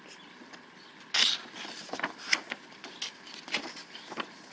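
Paper pages of an instruction manual being turned and handled: a rustle about one and a half seconds in, then a scatter of short, crisp crackles.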